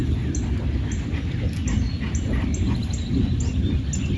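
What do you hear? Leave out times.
Outdoor background of small birds chirping over a steady low rumble, with light rustling as branches brush close by.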